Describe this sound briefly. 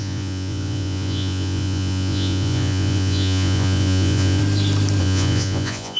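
Vulcan Dishlex 500E dishwasher's pump motor running with a steady hum that slowly grows louder.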